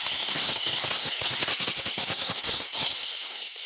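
Angle grinder with an abrasive disc grinding paint and rust off the steel body of a Mahindra Bolero around the door: a loud, steady grinding hiss over the motor's running tone, with rapid irregular chattering as the disc bites the metal. The chattering eases about three seconds in while the grinding goes on.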